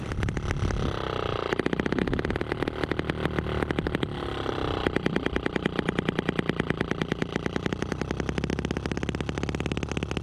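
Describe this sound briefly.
Eachine ET5 miniature single-cylinder four-stroke petrol engine running, a quick, even train of firing pulses whose speed rises and falls several times. The engine is new and not yet broken in, and it is still being set up to run properly.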